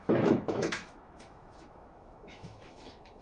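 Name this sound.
knock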